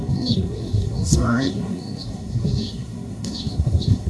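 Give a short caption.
Small birds chirping over and over, over a low rumble of wind and handling noise.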